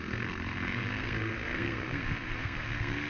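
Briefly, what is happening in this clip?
Motocross bike engines revving, rising and falling in pitch again and again as the throttle opens and closes.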